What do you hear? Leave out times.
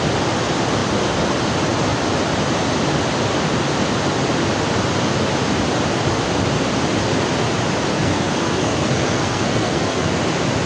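Muddy floodwater laden with rock and debris rushing in a steady, unbroken roar of churning water.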